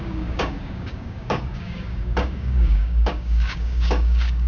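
A series of sharp knocks, one or two a second and unevenly spaced, over a low rumble that grows louder about halfway through.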